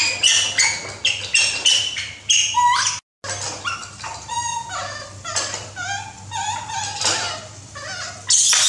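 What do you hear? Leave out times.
Baby macaques giving a rapid run of short, high-pitched squeaks and chirps, some sliding up or down in pitch, over a faint steady low hum.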